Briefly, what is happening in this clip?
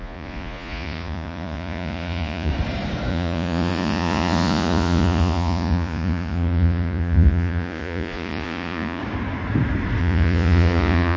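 Road traffic.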